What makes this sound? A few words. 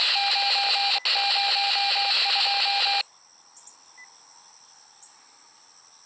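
scanner radio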